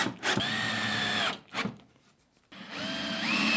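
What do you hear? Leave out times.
Cordless drill fitted with a countersink drill bit boring pilot holes into the edge of an OSB board, in several short bursts. Each time the motor's whine rises as it spins up and falls as it slows.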